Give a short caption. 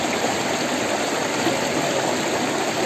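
Shallow rocky mountain stream flowing and splashing over stones, a steady rush of water.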